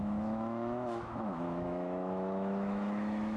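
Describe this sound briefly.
Ferrari 458's V8 revving hard as the car accelerates away, its pitch climbing and dropping back at each of several quick upshifts.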